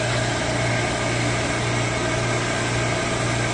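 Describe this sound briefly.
Portable carpet extractor running steadily, its vacuum motor and pump giving a constant drone with a low hum.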